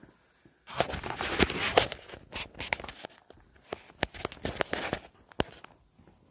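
Rustling handling noise as a phone camera is picked up, followed by footsteps on a concrete and asphalt driveway, a couple of steps a second, thinning out near the end.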